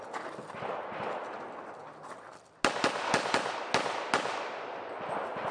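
Handgun firing a quick string of about six shots, starting about two and a half seconds in and lasting about a second and a half, over a steady background hiss.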